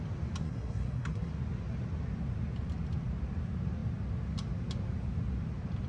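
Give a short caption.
A steady low background rumble, with a few separate sharp metallic clicks and taps from a ratchet and socket working a bolt.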